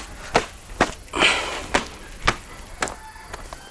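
A cloth flicked hard against a motorcycle to dust it off: four sharp snapping cracks, coming in two pairs about half a second apart, with a brief swish of cloth between the pairs.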